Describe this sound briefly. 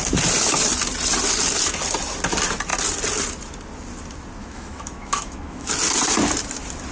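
Rummaging through dumped junk by hand: plastic bags crinkling and rustling, with irregular knocks and clatters of hard plastic items such as helmets being shifted, and a couple of quieter pauses.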